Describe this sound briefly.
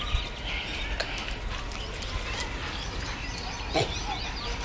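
Small birds chirping continuously, with a few sharp knocks.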